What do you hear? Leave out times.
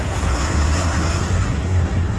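Street traffic beside a construction site.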